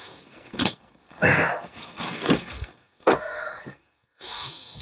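A man sitting down on a log bench: several short bursts of clothing rustle and breathing, separated by brief pauses.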